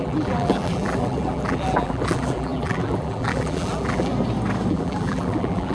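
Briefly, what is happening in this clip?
Indistinct voices over a steady low hum.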